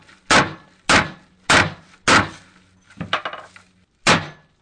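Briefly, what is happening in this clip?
A hatchet chopping into a heap of old fishing net and rope lying on wooden boards.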